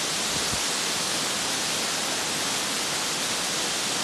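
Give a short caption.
Waterfall rushing in a steady, loud wash of white water, fed by snowmelt.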